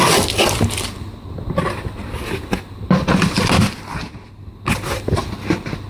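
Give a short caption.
Cardboard shipping box being opened by hand: packing tape tearing and the flaps scraping and rustling as they are pulled back, in several irregular bursts with short quiet gaps.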